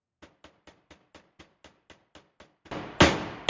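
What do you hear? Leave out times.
Copper-faced mallet striking a steel drift to drive a part of an Atlas Copco MD dryer gearbox down into its housing by hand.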